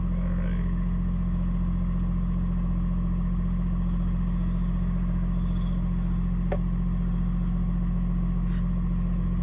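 Box truck engine idling steadily while it warms up, heard from inside the cab as a low, even drone. A single sharp click comes about six and a half seconds in.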